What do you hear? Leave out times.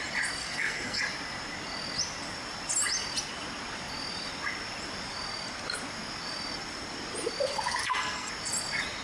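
Birds calling and chirping over a steady, pulsing insect trill.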